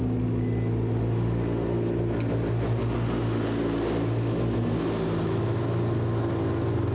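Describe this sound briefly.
Nissan GT-R R35's twin-turbo V6 idling steadily through its exhaust, a deep even drone with only slight changes in pitch.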